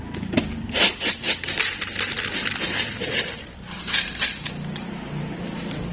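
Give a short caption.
A cat crunching dry kibble from a plastic plate, in bursts of crisp clicks, with kibble pattering onto the plate as more food is poured.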